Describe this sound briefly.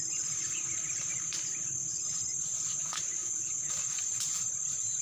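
Insects trilling in a continuous high-pitched drone.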